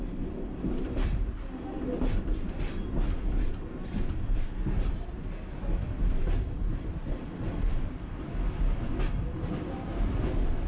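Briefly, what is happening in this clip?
Class 142 Pacer diesel railbus running along the line, heard from the driver's cab: a steady low rumble with frequent sharp clicks as its wheels cross rail joints.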